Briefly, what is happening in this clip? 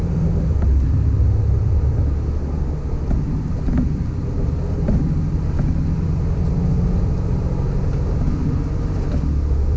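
Articulated DAB city bus's diesel engine pulling and running steadily under way, heard from the driver's cab.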